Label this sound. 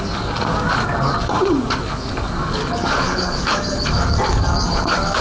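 tennis racket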